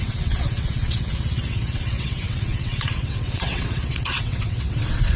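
A metal spoon stirring through coconut-milk stonefish stew in a plate, clinking sharply against the plate three times in the second half, over a steady low background rumble.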